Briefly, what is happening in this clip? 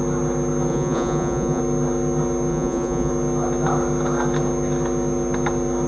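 Steady electrical mains hum with several pitched tones stacked together and a thin high whine above them, carried on the audio line of an online video call.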